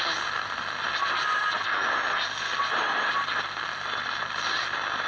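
2P3 superheterodyne medium-wave AM transistor radio hissing and crackling with static as it is tuned between stations, with a few brief whistles.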